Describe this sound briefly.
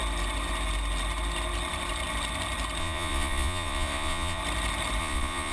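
Junior dragster's single-cylinder engine idling steadily, heard close up from a camera mounted on the car as it rolls slowly toward the starting line.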